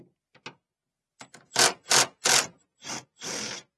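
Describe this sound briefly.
A hand ratchet and socket turning the rusty hood-hinge bolts of a 1986 Chevrolet Suburban, in two spells of short, loud, rapid strokes.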